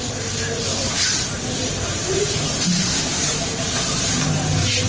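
Chalkboard duster wiping across a chalkboard in a series of brushing strokes.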